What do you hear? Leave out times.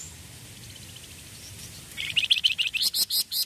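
A caged flamboyan songbird singing: a few faint high chirps.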